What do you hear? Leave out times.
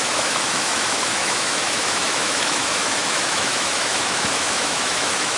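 Mountain stream rushing steadily over boulders and small cascades, a constant hiss of water.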